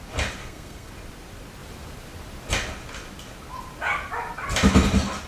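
A Kawasaki KLX700R dirt bike being kick-started without catching: two separate thumps of the kickstarter, then a louder, busier clatter of knocks about three and a half to four and a half seconds in.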